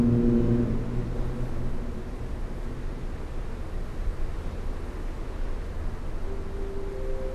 Recorded outside on the balcony of a cabin on Deck 5 enroute to New York. The QM2 tests her whistles and fog signals at noon every day followed here by a distant version of passenger information over the communication system in the interior of the ship. The fog signals are at the bow and the main whistle on the funnel nine decks above. The Atlantic passing at 24 knots is the background sound.
MixPre 3 with 2 x Beyer Lavaliers.